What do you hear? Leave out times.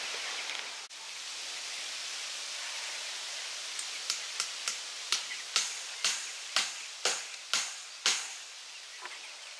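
Hammer strikes while wire mesh fencing is fixed to trees: a run of quick, sharp taps.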